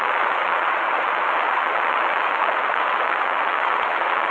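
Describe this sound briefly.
Steady rush of a mountain stream spilling over a small cascade of rocks.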